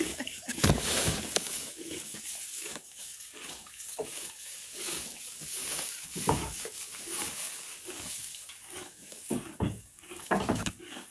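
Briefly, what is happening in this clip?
Miniature donkeys eating hay from a plastic feed tub: irregular rustling and crunching of hay as they munch, with a few heavier thumps.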